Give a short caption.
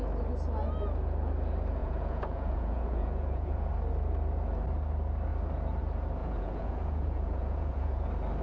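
Steady low rumble of a river cruise boat under way, its engine drone mixed with wind over the open deck, with passengers chattering in the background.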